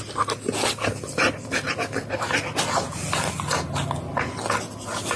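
A dog panting in quick, uneven breaths with its nose at a plastic slide-puzzle treat toy, along with light clicks and scrapes from the toy as it searches for treats.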